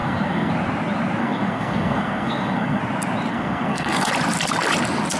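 A hooked fish splashing and thrashing at the water's surface, a quick cluster of sharp splashes starting about three and a half seconds in and lasting a couple of seconds. Before it there is only a steady faint hiss.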